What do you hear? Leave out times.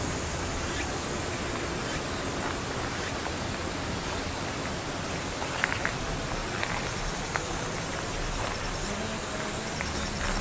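Insects droning steadily at a high pitch, with scattered light clicks of footsteps on a stone path.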